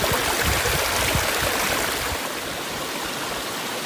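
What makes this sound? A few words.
stream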